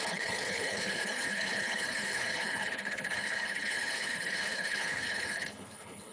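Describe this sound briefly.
A parting tool cutting into an off-center-mounted wooden goblet stem spinning on a wood lathe.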